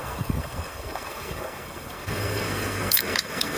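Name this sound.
waves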